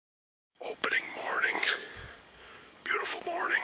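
A man whispering two short phrases, the first starting about a second in and the second near the end.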